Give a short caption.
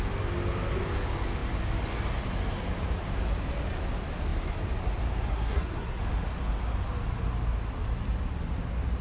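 Steady road traffic noise of cars running along a busy city avenue.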